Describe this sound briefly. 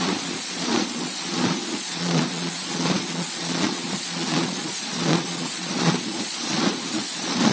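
Burmeister & Wain 1933 diesel engine running, a steady rhythmic beat over a constant hiss and a low hum.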